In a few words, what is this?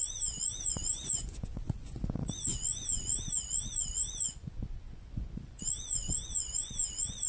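toy siren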